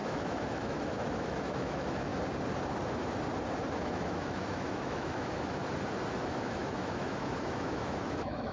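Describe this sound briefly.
Many Picanol weaving looms running together in a weaving shed, a loud, dense, steady mechanical clatter.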